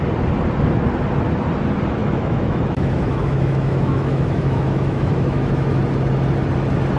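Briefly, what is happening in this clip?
Steady street traffic noise.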